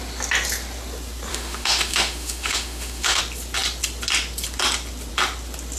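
Salt grinder being twisted, giving about ten short, crisp crunching clicks at an uneven pace as salt is ground out.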